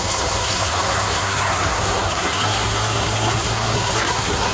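Steady sound of running, trickling water, with one short snap about four seconds in.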